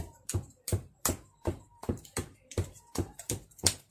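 A steady series of sharp taps or slaps, about a dozen at roughly three a second, each with a dull low thump.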